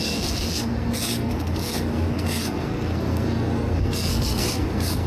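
Boat engine running steadily at idle, a low even hum, with a few short hissy bursts over it while a fish is played on rod and reel.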